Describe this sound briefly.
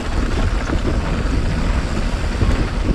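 Mountain bike tyres rolling over a dry dirt trail: a steady rumbling rush, with wind on the action camera's microphone.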